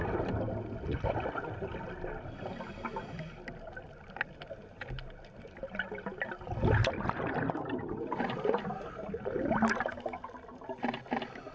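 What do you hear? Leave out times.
Scuba divers' open-circuit regulator breathing underwater.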